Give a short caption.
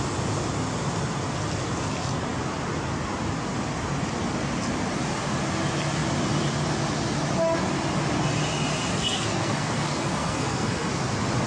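Steady road traffic noise.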